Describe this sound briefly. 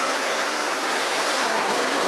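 Small ocean waves breaking and washing up a sandy beach.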